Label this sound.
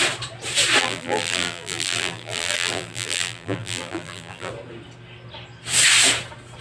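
broom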